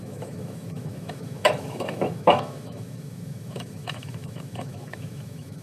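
Handling noise: a few sharp knocks and clicks, the loudest about one and a half and about two and a half seconds in, with smaller ticks later, over a steady low hum.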